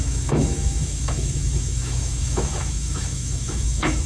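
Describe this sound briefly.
Scattered knocks and clinks of tools and metal parts being handled, over a low steady rumble.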